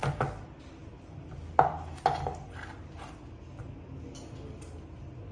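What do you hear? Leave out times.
Knife and fork clicking and scraping against a plastic cutting board while cutting up a piece of fried chicken.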